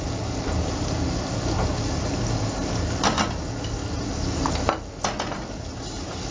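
Onion and seasoning frying in olive oil in a stainless-steel pot, sizzling steadily. A few light knocks of a wooden spoon against the pot are heard in the second half as stirring begins.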